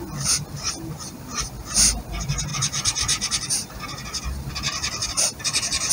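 Marker tip scratching faintly across paper in quick back-and-forth colouring strokes, with quicker runs of strokes in the middle and near the end.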